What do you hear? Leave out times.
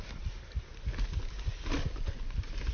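Wind buffeting the chest-mounted action camera's microphone as a mountain bike rolls fast down rocky dirt singletrack, with a steady rumble of tyres on dirt and frequent knocks and rattles from the bike over rocks and roots.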